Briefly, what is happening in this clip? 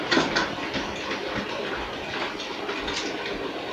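Model railway train running on its track: a faint steady hum with irregular light clicks of the wheels over the rail joints.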